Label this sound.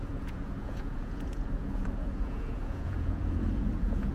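vehicle engine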